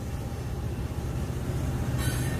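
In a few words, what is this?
train horn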